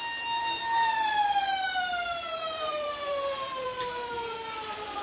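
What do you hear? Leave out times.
Fire truck siren holding one steady wail.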